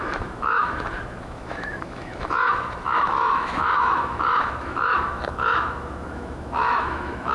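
Crows cawing in harsh alarm, about a dozen calls: a couple early, a quick run in the middle, then two more near the end. The crows are scolding an intruder near their nest.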